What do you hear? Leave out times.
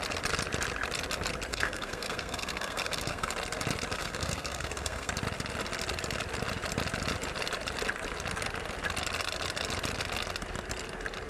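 Gauge 1 garden-railway wagon rolling along the track, heard from a camera riding on the train: a steady rumble with a dense, fast rattle of wheels and rail joints.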